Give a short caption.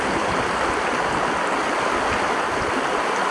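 A small, shallow mountain stream running steadily over a rocky riffle.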